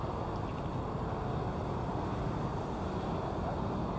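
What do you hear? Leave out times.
Steady city road traffic heard from the pavement, an even wash of passing vehicles.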